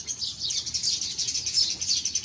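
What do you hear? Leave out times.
Weaver birds chattering: a dense, fast stream of high chirps and buzzy notes.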